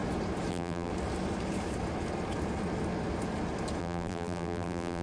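Steady low rumble of a car idling, heard inside the cabin, with a few faint ticks over it.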